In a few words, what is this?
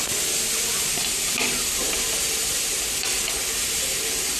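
screwdriver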